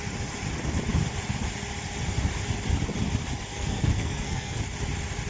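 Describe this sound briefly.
Steady road and engine noise of a moving vehicle, with wind buffeting the microphone in an uneven low rumble and a faint steady hum underneath.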